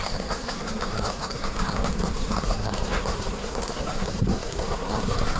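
Small irregular clicks and taps from a Gauge 1 live steam model locomotive being handled on metal track, over a steady faint hiss, with one sharper knock about four seconds in.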